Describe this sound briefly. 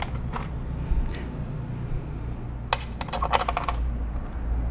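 Scattered light clicks and taps of screws being started by hand and the wooden stand and keyboard being handled, with a few sharper knocks.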